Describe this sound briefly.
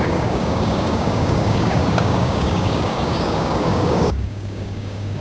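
Steady background hiss with a few faint, short high chirps scattered through it.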